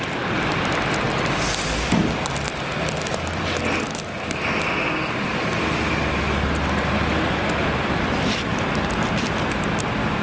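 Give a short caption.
Steady city traffic on a wet street: tyres hissing on wet pavement and the engines of passing cars, vans and a box truck.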